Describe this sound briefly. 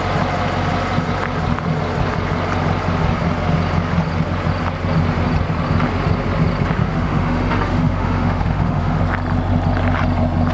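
1939 Ford half-ton pickup truck's engine idling steadily at an even pitch.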